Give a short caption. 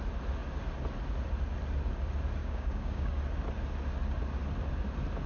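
Jeep Wrangler JKU driving through floodwater over a road: a steady low rumble from the vehicle, with water rushing and splashing around the wheels.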